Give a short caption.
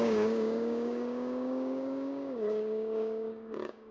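BMW M3 Competition's twin-turbo inline-six accelerating hard past, its note dropping sharply as it goes by.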